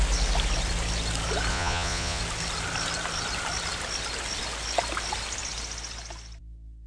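Creek water running over rocks, a steady rushing hiss with faint high chirps above it, gradually fading and then cutting off near the end.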